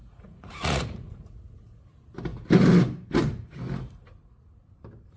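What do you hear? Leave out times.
Irregular heavy thunks and bangs from an old panelled garage door as workers dismantle it to take it out, about ten knocks at uneven intervals.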